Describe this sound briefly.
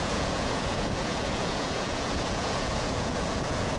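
Surf washing onto a beach, a steady rushing noise, with wind buffeting the microphone.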